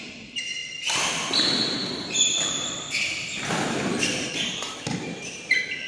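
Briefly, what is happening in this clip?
Badminton rally.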